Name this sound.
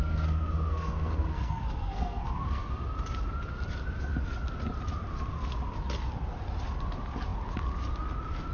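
siren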